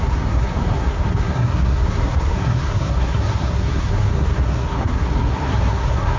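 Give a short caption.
Tour boat under way: the engine's steady low rumble fills the sound, with a faint steady hum above it and the wash of water and wind.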